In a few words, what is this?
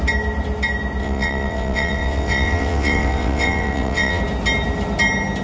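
crossing bell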